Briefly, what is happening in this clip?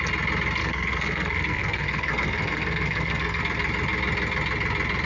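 Eicher 480 tractor's diesel engine running steadily while its hydraulics tip a trailer loaded with mud, with a steady high whine over the engine note.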